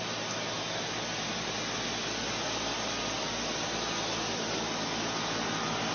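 Steady machine noise, a low hum under a broad hiss: a cellulose insulation blowing rig running and spraying wet cellulose into the wall cavities.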